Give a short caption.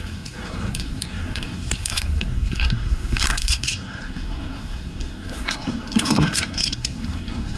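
Aluminium carabiners and quickdraws on a climber's harness clinking and jangling against each other as he climbs, with a few sharper clinks.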